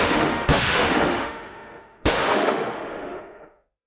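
Three gunshots, the second less than a second after the first and the third about a second and a half later, each followed by a long echoing tail.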